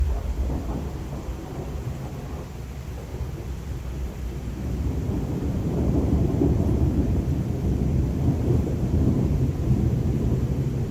Sound effects > Natural elements and explosions
THUN-Samsung Galaxy Smartphone, MCU Lightning, Ripple, Distant, Thunder, Rumble Nicholas Judy TDC
Distant lightning ripples with thunder rumbles.